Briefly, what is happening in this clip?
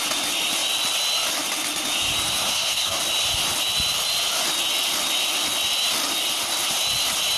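Scattered light taps and clicks of hand marking-out on a palm-wood beam.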